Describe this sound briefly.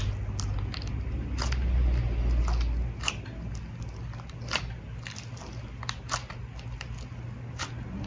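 Slime being kneaded and poked by hand: a run of sticky clicks and crackles over dull, squishy presses.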